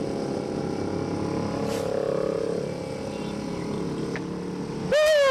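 Yamaha R15's single-cylinder engine running steadily at a slow cruise, mixed with wind and road noise. About five seconds in, a much louder high-pitched sound takes over, its pitch sliding down and then wavering.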